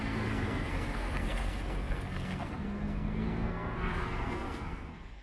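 A car driving past on a wet road: engine hum and tyre swish that hold for several seconds and then fade away about five seconds in.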